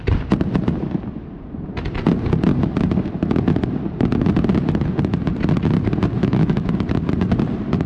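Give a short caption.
Fireworks display: a rapid run of bangs and crackle from shells and ground batteries.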